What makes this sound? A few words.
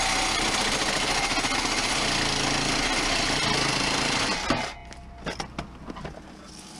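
reciprocating saw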